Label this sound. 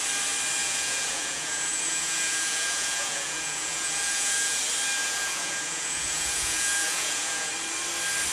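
vacuum cleaner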